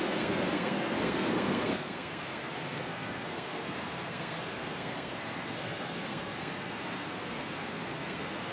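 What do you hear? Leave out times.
River rapids rushing over rock ledges: a steady roar of white water.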